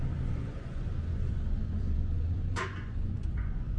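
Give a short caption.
Street traffic with a nearby motor vehicle's engine running in a steady low hum.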